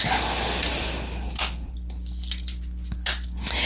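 Tarot cards being handled on a tabletop: a soft rustling slide of cards, then two light taps about a second and a half apart.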